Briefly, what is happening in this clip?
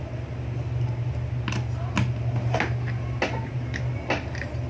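Scattered sharp plastic clicks and taps from fingers pressing on and handling an opened Vivo Y11 smartphone's frame during reassembly.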